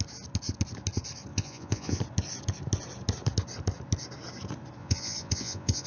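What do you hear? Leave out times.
Irregular taps and clicks with scratchy rubbing between them, desk handling noise from the person annotating the slide with a pen.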